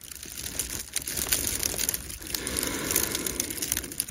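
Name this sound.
clothing rustle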